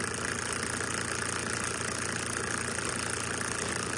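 Homemade brushless Newman motor running steadily and really fast at full speed on 12 volts, its rotor spinning on a shaft in pillow-block bearings. A 15,000 microfarad capacitor in its transistor drive circuit is making it run faster and stronger.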